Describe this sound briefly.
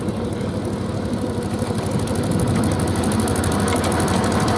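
Miniature railroad train's locomotive engine running with a fast, even beat, growing louder as the train approaches and draws level.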